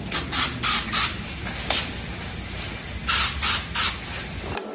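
Aerosol can of spray adhesive giving short hissing spurts onto a paper strip: four quick spurts, then three more about two seconds later.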